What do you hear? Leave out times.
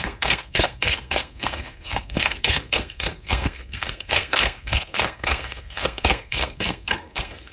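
A deck of tarot cards being shuffled by hand.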